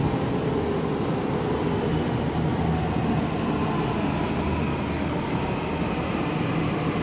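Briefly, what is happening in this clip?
Delhi Metro train sounding in an underground station.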